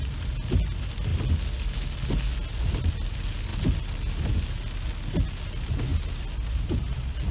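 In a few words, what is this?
rain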